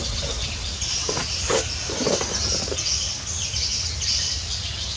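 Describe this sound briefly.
Small birds chirping and twittering.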